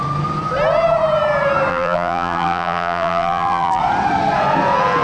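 Sirens wailing, at least two at once: one is already sounding, a second joins about half a second in, and their pitches slide slowly up and down out of step with each other.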